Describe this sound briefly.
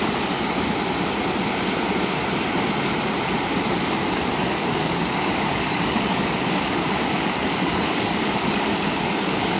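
Steady rushing of flowing river water, an even unbroken noise.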